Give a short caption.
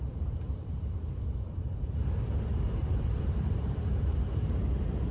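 Steady low rumble of a Hayabusa Shinkansen's passenger cabin heard from inside while the train runs.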